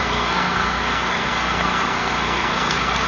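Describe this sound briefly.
Steady mechanical hum and hiss, like a motor running, that does not change, with a few faint ticks.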